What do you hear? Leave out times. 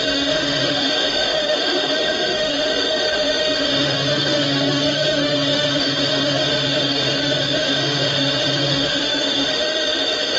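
Off-road vehicle engine running at low, steady revs while driving through a waterlogged, muddy track, with slight rises and falls in pitch.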